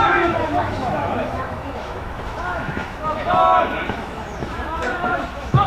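Footballers' voices shouting and calling out across an open grass pitch in short, distant bursts, with a single sharp thud near the end.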